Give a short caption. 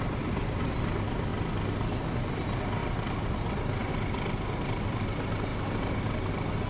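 Boat engines running in a steady low drone at close range, with a faint high whine over it.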